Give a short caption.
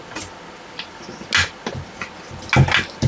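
Scattered small clicks and ticks of a hex screwdriver working screws into a model ship's hull side panel, with the parts knocking lightly as they are handled.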